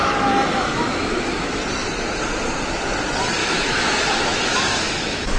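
Steady wash of surf and wind noise on an open beach.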